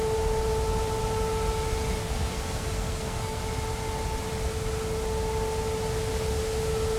Garzweiler II, Germany - terminal, embarking point, ambience
soundscape near Garzweiler brown coal mining, wind in trees
(SD702, DPA4060)